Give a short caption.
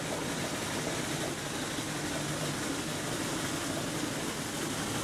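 1913 Aveling & Porter 10-ton steam roller working up a steep hill on the road, a steady, even noise with no clear beat.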